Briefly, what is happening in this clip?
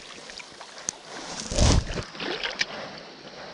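Shallow river water running steadily around the wader.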